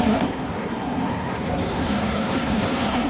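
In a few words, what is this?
frying batter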